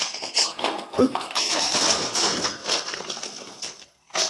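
Plastic blister packaging and its cardboard backing crinkling and tearing as a toy gun set is pulled open, a dense crackle of many small clicks that eases about four seconds in.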